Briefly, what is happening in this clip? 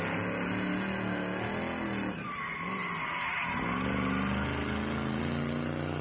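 Drift cars' engines revving up and down hard while their tyres skid and squeal, from several separate recordings spliced one after another.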